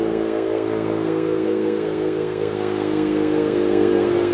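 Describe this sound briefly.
Super Sirex outdoor warning siren sounding a steady tone on a monthly test.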